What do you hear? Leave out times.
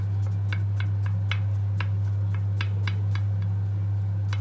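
Wooden toothpick pricking holes in a baked chocolate sponge in a glass baking dish: many quick, irregular light ticks. A steady low hum runs underneath.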